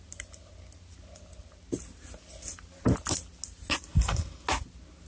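A handful of soft clicks and knocks, small action camera's buttons pressed and the camera handled, over near silence.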